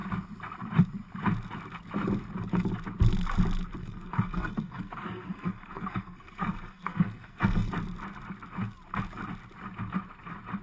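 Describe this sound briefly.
Choppy water slapping and rushing against the hull of an Optimist sailing dinghy under way, in uneven splashes, with wind buffeting the microphone.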